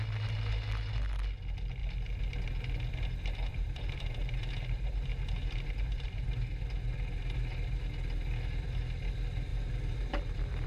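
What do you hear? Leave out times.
Rotax 582 two-stroke engine of a Skyranger ultralight running steadily on the ground at low power, heard close up from the wing-mounted camera.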